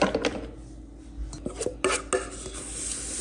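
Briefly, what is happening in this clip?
Cooking sounds: utensils clinking and knocking against pots and pans.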